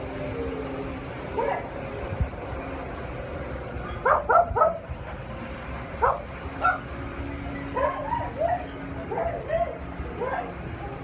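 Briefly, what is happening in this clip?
Dog barking in short, sharp barks and yips scattered throughout.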